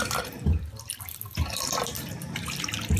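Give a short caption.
A thin stream from a motion-sensing bathroom faucet runs into the sink, splashing unevenly as a cat drinks from it, with a few dull knocks.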